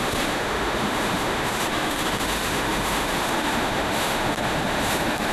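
Steady rush of a mountain creek cascading over granite boulders, with footsteps through dry autumn leaves and one sharp click about three-quarters of the way through.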